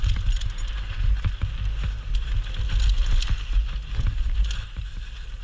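Mountain bike descending a bumpy dirt singletrack at speed: a continuous low rumble of tyres over the ground with many sharp rattles and clicks from the chain and frame over the bumps.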